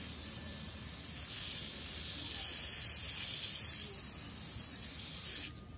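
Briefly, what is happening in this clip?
Water spraying from a hose watering wand onto potted succulents and their gravel topping.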